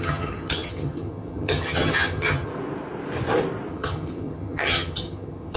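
Metal tongs and a spatula clinking and scraping against a stainless steel pan and mixing bowl as noodles are lifted across. There are half a dozen sharp clinks, the loudest about five seconds in.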